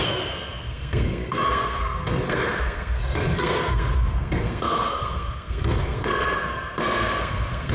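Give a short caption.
Pickleball rally.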